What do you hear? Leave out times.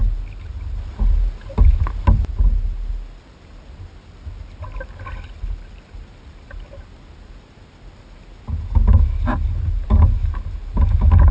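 Water slapping and sloshing against a sea kayak's hull in an open-ocean swell.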